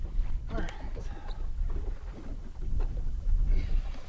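Wind rumbling on the microphone over choppy water lapping against a boat's hull.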